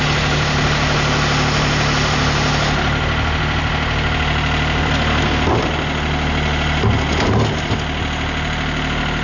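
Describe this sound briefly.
Steady engine idle from the truck-mounted automated trash-can cleaning rig. A high hiss.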